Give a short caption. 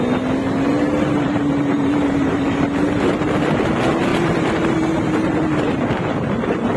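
KTM Duke 390 single-cylinder engine running under way.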